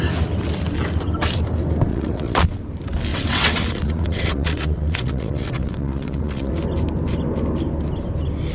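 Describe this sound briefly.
Roofing work noise.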